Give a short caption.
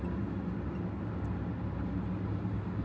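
Steady road and engine noise inside a moving car's cabin, a low even drone.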